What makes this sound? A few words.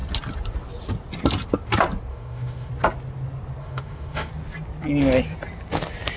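firewood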